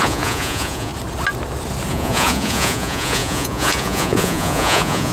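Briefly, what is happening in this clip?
A fabric pouch rustling as it is unpacked and a frying pan taken out.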